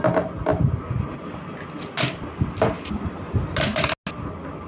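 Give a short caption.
Handling noise of hands on drawing paper and a paintbrush.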